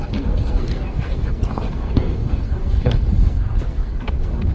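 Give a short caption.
Open-air ballfield sound: distant voices of players and spectators calling out now and then over a low steady rumble, with occasional sharp knocks.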